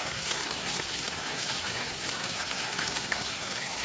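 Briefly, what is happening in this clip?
Shallow water trickling and splashing, a steady rushing with many small splashes and drips scattered through.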